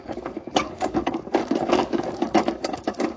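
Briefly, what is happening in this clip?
Loaded flatcar of a 7¼-inch gauge miniature railroad train clattering and rattling on the track as it moves, with many sharp clicks. A steady low rumble comes first.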